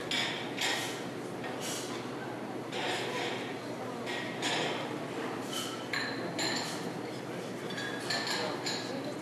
Vassar College, Raymond Avenue, Poughkeepsie, NY, USA - Deece
Recorded inside the ACDC (Deece) at around 11 AM on Monday morning. Recorded with an iPhone
2 March 2015, 11:00